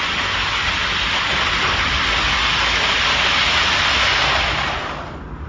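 OO gauge model HST train running fast on the track, its wheels on the rails making a steady rushing hiss that dies away about four and a half seconds in.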